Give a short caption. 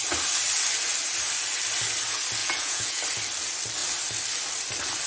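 Mutton in green masala sizzling in oil in a nonstick pan while being stirred with a spatula, with frequent scrapes and clicks of the spatula against the pan.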